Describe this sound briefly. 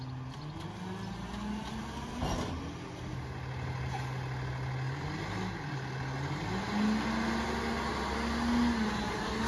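Diesel engine of a Freightliner/McNeilus rear-loader garbage truck running steadily while recycling carts are tipped into the hopper, with repeated bangs and thumps from the carts and cardboard.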